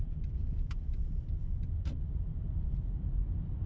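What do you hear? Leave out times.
Car interior road noise while driving: a steady low rumble of engine and tyres heard from inside the cabin.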